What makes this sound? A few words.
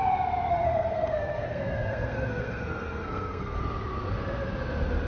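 siren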